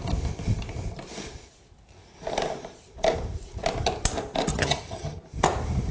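A hand wrench tightening the nuts down onto the toilet's brass closet bolts, with a run of short metal clicks and scrapes, plus rubbing and knocking from handling at the floor flange.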